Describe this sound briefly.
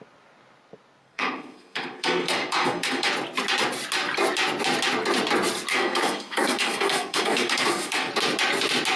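A wooden stirring stick knocking rapidly against the sides of a metal vat of molten dyed candle wax while the wax is stirred.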